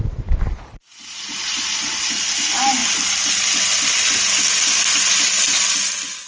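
Food frying in a pan with a steady sizzle. It fades in about half a second in and fades out near the end.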